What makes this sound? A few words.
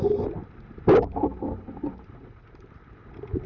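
scuba bubbles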